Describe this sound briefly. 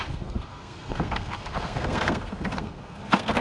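Fishing gear being loaded into a pickup truck's bed: a cooler, buckets and tackle knocking and clattering against the bed and tailgate.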